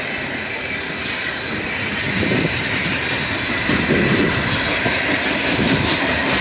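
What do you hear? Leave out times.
Freight cars of a Union Pacific train creeping along at walking pace and coming nearly to a stop, with a steady high-pitched wheel squeal.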